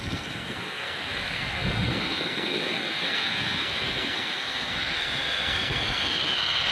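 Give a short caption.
Boeing KC-135R Stratotanker's four turbofan jet engines during a touch-and-go. A high whine falls in pitch as the jet comes in to land. Later it rises again and the sound grows louder as power comes up for the takeoff roll, all over a low jet rumble.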